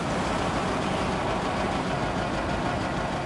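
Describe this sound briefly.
Tractor engine running steadily to drive a pump that sucks water out of a flooded well through a suction hose.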